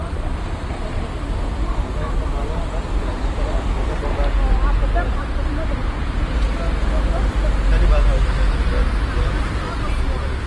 cologne, barbarossaplatz, bf verkehrsfluss roonstrasse - ring - cologne, barbarossaplatz, verkehrsfluss roonstrasse - ring 02
strassen- und bahnverkehr am stärksten befahrenen platz von köln - aufnahme: nachmittags
soundmap nrw: